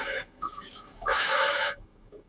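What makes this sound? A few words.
faucet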